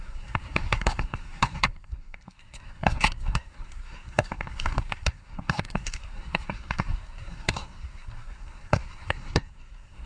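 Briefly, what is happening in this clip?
Mountain bike ridden fast down a dirt singletrack: a steady low rumble of wind on the microphone, with frequent, irregular sharp rattles and knocks from the bike jolting over roots and bumps.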